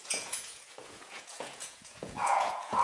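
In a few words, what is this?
dog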